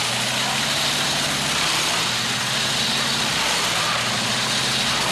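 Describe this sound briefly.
Truck-mounted wood chipper running under load: a steady heavy engine drone under a constant hiss of branches being shredded.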